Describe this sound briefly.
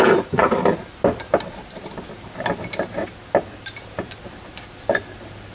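Steel plier halves and a pivot bolt being handled and fitted together on a wooden bench: scattered small metallic clicks and clinks, some ringing briefly.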